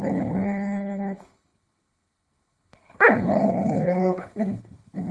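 Boxador puppy growling in drawn-out, grumbling spells: one of about a second and a half, a pause, a second one of similar length, and another starting near the end.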